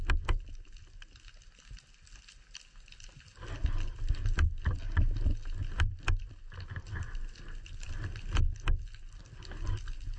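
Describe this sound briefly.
Underwater sound picked up by a diver's camera: low water rushing that swells and fades in surges.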